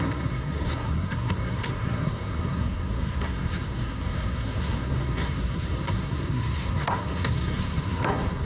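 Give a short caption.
A cleaver cutting into a durian's thick spiky husk and the husk being pried apart, heard as scattered sharp knocks and cracks.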